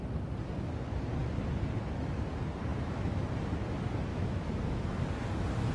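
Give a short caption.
Sea waves breaking and washing onto a sandy beach, with wind, as a steady rush of noise.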